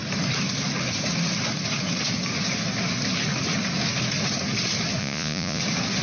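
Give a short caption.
Hailstorm: hailstones pelting windows and the ground in a dense, continuous clatter over a steady roar.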